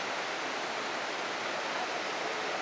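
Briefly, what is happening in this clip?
Niagara River rapids and falls: a steady, even rush of turbulent water.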